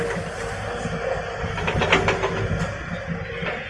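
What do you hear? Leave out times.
SANY hydraulic excavator running, its engine and hydraulics giving a steady drone with a held whine, as it loads mud into a dump truck and swings its boom back.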